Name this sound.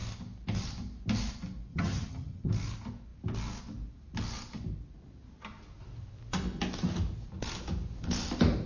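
ratchet wrench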